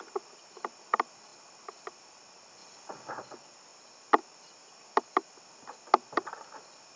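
Two roosters sparring, with sharp irregular smacks as they collide and a couple of brief scuffles in the grass, over a steady high buzz of insects.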